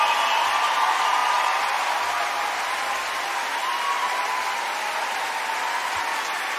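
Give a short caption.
A large audience applauding and cheering.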